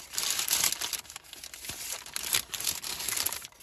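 Paper burger wrapper crinkling as it is unfolded by hand, in uneven rustles.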